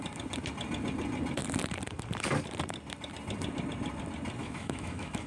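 Fishing boat's inboard engine running with a fast, even chugging rhythm, over a wash of water rushing along the hull. One louder slap comes about two and a half seconds in.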